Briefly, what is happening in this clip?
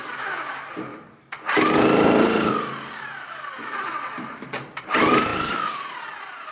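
Corded electric hammer drill boring into concrete in three short bursts. After each trigger release the motor winds down with a falling whine.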